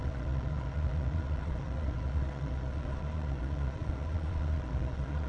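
Steady low machine hum, like a running motor, with faint steady tones above it and no change in its course.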